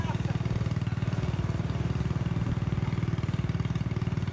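Small motorcycle engine running steadily at low speed while towing a heavily loaded cargo cart.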